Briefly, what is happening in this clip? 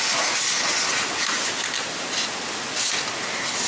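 Copper tissue foil paper rustling and crinkling in the hands as it is folded and creased, a run of short, irregular crisp crackles.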